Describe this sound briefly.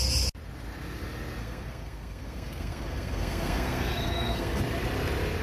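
A steady, high-pitched chorus of crickets over a low rumble of traffic.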